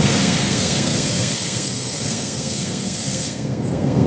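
A loud, steady hiss over a constant low rumble; the hiss stops suddenly about three and a half seconds in.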